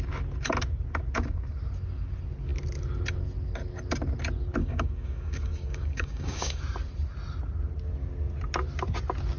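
Small screwdriver clicking and scraping on an amplifier's power and ground terminal screws as wires are fastened, in scattered sharp ticks over a steady low hum.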